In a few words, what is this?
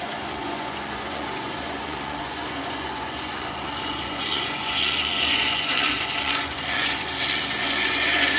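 wet grinder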